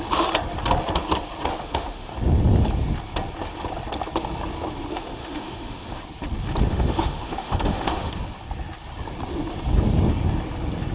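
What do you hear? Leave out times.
Mountain bike descending a dirt trail at speed: tyres rolling and skidding over dirt and roots, with the bike rattling.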